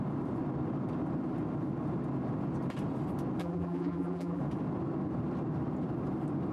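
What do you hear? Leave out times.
Steady cabin noise inside a Boeing 767-300 airliner in cruise: an even low roar of engines and airflow, with a few faint clicks.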